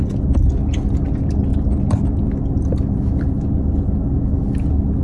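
Chewing and small mouth sounds of people eating, with faint scattered ticks over a steady low hum inside a car. One sharper click about half a second in.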